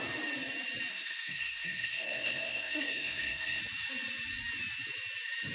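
LEGO Mindstorms EV3 robot's small electric motors and plastic gear trains whining steadily as it drives on its tracks, the pitch wavering slightly with load, cutting off near the end.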